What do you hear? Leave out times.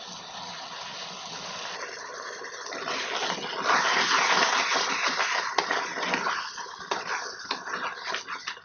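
Chicken and freshly added diced tomatoes sizzling in a pot as the tomatoes cook down, with scattered sharp clicks over the sizzle.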